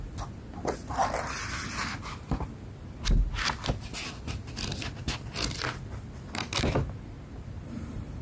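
Pages of a thick paperback dictionary being leafed through: a string of faint paper rustles and sharp page flicks from about half a second in until near the end, loudest about six and a half seconds in.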